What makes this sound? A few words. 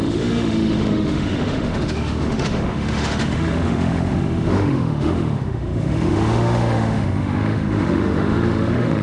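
dirt bike engine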